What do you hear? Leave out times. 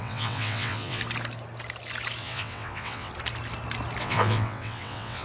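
A hooked crappie splashing and thrashing at the water's surface as it is reeled in toward the dock: a quick run of small splashes and clicks over a steady low hum.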